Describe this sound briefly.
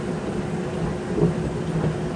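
Steam locomotive running with its train, heard through a microphone mounted on the front of the engine: a steady rumble with a constant hum and a few sharp clacks.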